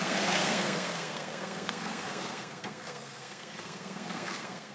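Toyota Hilux engine running as the truck crawls over rough ground, loudest in the first second and then slowly fading as it pulls away.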